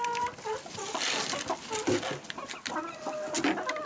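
Domestic hens clucking as they feed, with several drawn-out calls and a few sharp knocks, the loudest near the end.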